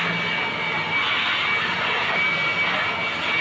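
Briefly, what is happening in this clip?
Hand-held electric air blower running steadily with a high motor whine, blowing dust out of an opened photocopier.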